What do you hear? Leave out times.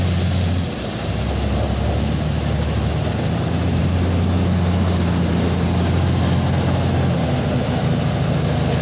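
JCB wheel loader's diesel engine working under load.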